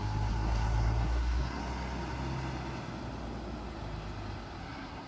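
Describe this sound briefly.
Intercity coach's diesel engine running as the bus turns past at low speed and drives away.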